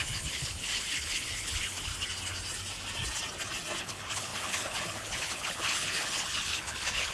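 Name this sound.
water splashing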